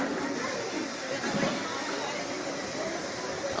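Steady noise from the drop-tower ride as its seated carriage lifts off and climbs, with faint voices under it. A woman's voice comes in near the end.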